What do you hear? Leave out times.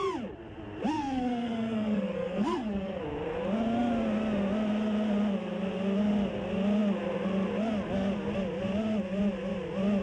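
FPV quadcopter motors whining, the pitch swooping up and down sharply with each burst of throttle.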